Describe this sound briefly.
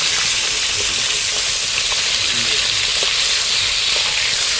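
Whole bata fish sizzling as they fry in hot oil in an iron kadai: a steady, loud frying hiss that changes in strength a few times.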